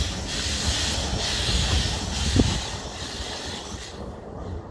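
Narrow-gauge steam train pulling away, heard from the rear coach: a low rumble of the coaches with one clank about two and a half seconds in, under a pulsing hiss of steam that stops about four seconds in.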